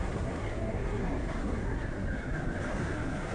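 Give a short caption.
Motorcycle engine running at road speed.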